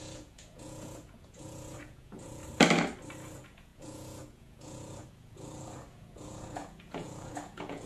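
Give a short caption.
Imani i1+ electric breast pump running in massage mode: its motor hums in fast, evenly repeating suction pulses. A few sharp clicks come from the flange and parts being handled.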